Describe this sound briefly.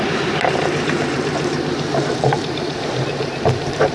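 Pratt & Whitney radial engine of a restored Zero fighter running at low power while taxiing, a steady, uneven low rumble heard from across the apron.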